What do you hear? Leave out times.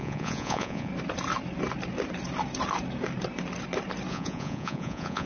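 Close-miked crunching and chewing of baked clay pieces coated in wet paste: irregular sharp crunches and snaps, sometimes several in quick succession, over a steady low hum.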